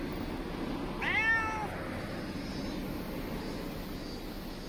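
Domestic cat meowing twice: short, high, arched calls, one right at the start and another about a second in, over steady background noise.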